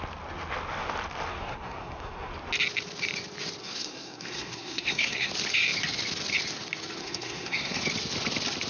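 Small metallic clicks and rattles of a wrench on the ignition coil's mounting screws as they are tightened with the coil gapped to the flywheel. A low hum underneath stops suddenly about two and a half seconds in.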